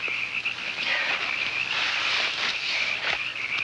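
Night chorus of frogs, a steady high-pitched trilling that swells a little about a second in, with a couple of soft knocks.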